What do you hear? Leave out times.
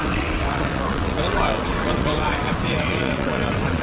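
Indistinct chatter of many diners in a busy restaurant, running steadily over a low hum.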